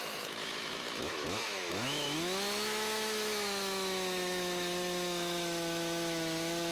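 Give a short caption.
Chainsaw mounted on a chainsaw sawmill ripping lengthwise through a log.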